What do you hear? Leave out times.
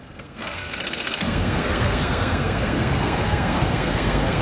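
Tractor assembly-plant floor noise.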